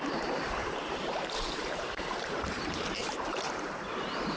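Shallow creek riffle running over stones, a steady rushing of water, with a few faint ticks around the middle.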